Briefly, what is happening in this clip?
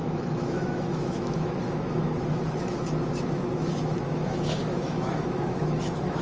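A steady low mechanical hum, with a few faint scrapes and ticks scattered through it from a long slicing knife sliding between skin and flesh of a raw fish fillet on a wooden cutting board.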